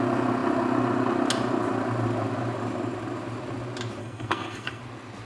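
Ultra Tec faceting machine running its water-dripped 1500-grit diamond lap with a steady hum while the aquamarine is cut, with a few light clicks. The sound fades gradually over the last few seconds.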